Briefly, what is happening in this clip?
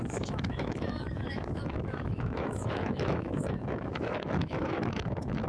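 Strong, gusty wind blowing across a phone's microphone: a loud, continuous buffeting rumble that swells and eases from moment to moment.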